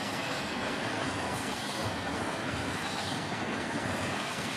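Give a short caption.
Intermodal freight train cars, carrying trailers and double-stacked containers, rolling past close by: a steady loud rumble of steel wheels on rail, broken by repeated clacks.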